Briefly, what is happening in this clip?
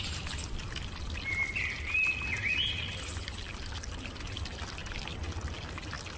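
Birds chirping in short scattered bursts of high chirps, over a steady low hum.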